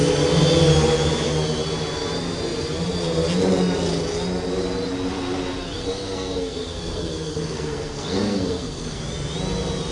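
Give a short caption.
X525 quadcopter's four Turnigy D2830-11 1000kv brushless outrunner motors spinning 10x4.5 props in flight, a steady buzzing hum.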